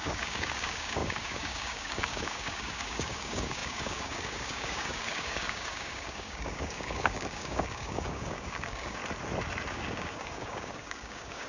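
Bicycle tyres rolling over a loose gravel trail, a steady crackle and patter of small stones, with wind rumbling on the microphone.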